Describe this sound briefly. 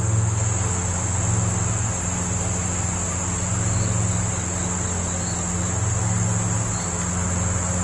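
Crickets trilling steadily in one high, fast-pulsing note, over a low steady hum.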